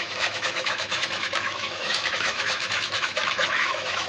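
Silicone whisk beating milk with cocoa powder and cornflour in a non-stick pot: a fast, continuous run of scraping, sloshing strokes as the powders are mixed into the milk.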